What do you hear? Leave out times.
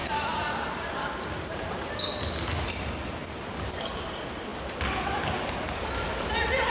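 Basketball game on a wooden gym floor: the ball being dribbled, sneakers squeaking and players calling out, echoing in a large hall.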